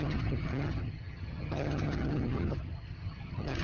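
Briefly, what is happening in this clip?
Mountain bike riding fast down a dirt trail: tyres rolling on packed dirt, wind rumbling on the camera microphone, and a few sharp knocks as the bike rattles over bumps.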